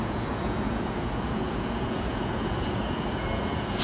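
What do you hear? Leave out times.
Steady low rumble of a railway platform.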